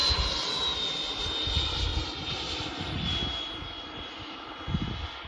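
Electric ducted-fan motor of a radio-controlled HSD L-39 model jet flying overhead: a steady high whine that slides down in pitch twice and grows fainter as the model draws away.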